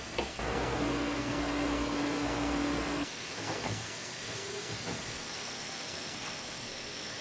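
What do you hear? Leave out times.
Hand-held hot-water spray wand hissing steadily as it blasts a cast-iron Nissan RB26 engine block clean in a parts cleaner.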